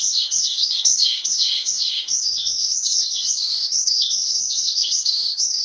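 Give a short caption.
Asian pied starling (jalak suren) singing a continuous, rapid run of high chirps and whistles with no pauses.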